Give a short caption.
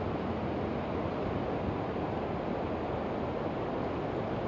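Steady rushing of a flowing river, an even wash of water noise with no breaks.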